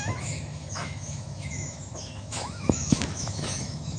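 Kittens tussling in grass, with soft rustling and two quick sharp clicks about three seconds in.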